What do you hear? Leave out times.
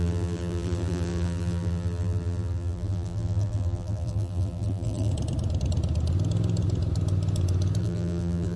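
A 2006 Ducati Monster 620's air-cooled V-twin engine riding through the gears, its pitch rising and falling several times as the throttle is opened and rolled off.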